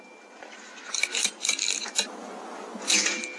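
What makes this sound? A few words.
air rifle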